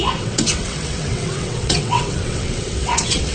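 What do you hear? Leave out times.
Metal spatula clinking and scraping against a wok as pork and liver are stirred in a bubbling sauce, with several sharp clinks at irregular intervals over the steady sizzle of the pan.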